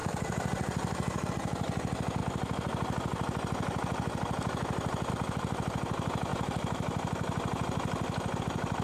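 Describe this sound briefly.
Yamaha SR400's air-cooled single-cylinder four-stroke idling with an even thumping beat.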